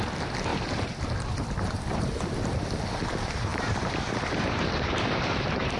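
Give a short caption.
Wind buffeting the microphone of a camera carried by a skier going downhill.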